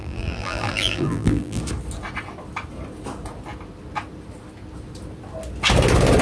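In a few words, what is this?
budgerigar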